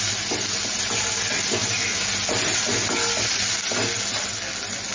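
Ground spice paste sizzling in hot mustard oil in a kadai while being fried down, stirred with a wooden spatula that scrapes across the pan in repeated short strokes.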